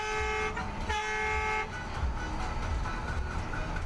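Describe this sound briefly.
Bus diesel engine running with a steady low drone inside the cabin of a Mitsubishi BM 117 bus.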